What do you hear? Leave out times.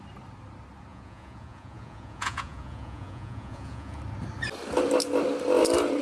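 Two sharp metallic clinks from tools and parts on the timing side of a Royal Enfield Bullet engine under repair, over a low steady rumble.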